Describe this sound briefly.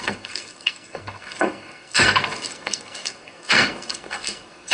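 A hand mixes raw ground pork sausage with seasonings and diced jalapeño in a stainless steel bowl. The mixing makes irregular soft squishing.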